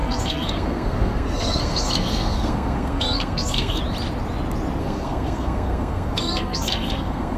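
Brown-eared bulbul calling: four bouts of short, shrill rising notes over a steady background hiss. The sound cuts in suddenly just after the start.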